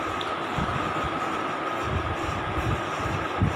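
Steady background noise, a low uneven rumble with hiss and a faint high hum, with no speech.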